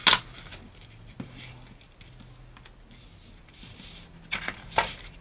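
Paper corner-rounder punch snapping once, a single sharp click soon after the start as it cuts a rounded corner on the paper. A few softer clicks follow near the end.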